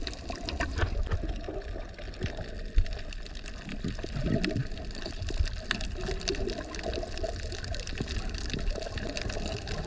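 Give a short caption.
Water heard through a submerged camera: a muffled, continuous rushing and sloshing as it moves through the water, with many scattered sharp clicks.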